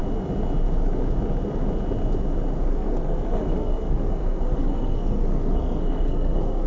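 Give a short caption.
R32 subway car running along the track: a steady loud rumble of steel wheels on rail and traction motors.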